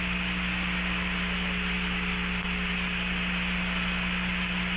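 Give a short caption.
Open Apollo 14 air-to-ground radio channel with no one talking.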